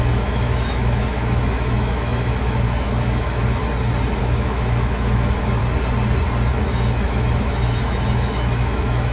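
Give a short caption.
Steady low hum with a faint regular pulse in it and a light hiss above; no other events.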